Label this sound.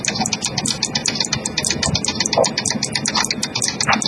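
pocket watch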